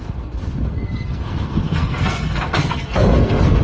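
Open-top freight cars rolling past on the track: a steady low rumble of steel wheels on rail with a run of clicks and knocks, the loudest a sharp clank a little after three seconds in.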